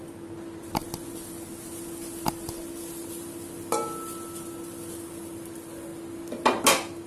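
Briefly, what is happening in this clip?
Utensils knocking and clinking against an aluminium kadai as grated coconut is tipped in from a plate and stirred with a wooden spatula.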